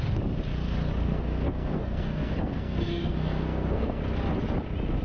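Motorcycle engine running steadily while riding through traffic, heard from the pillion seat, with wind rushing over the microphone.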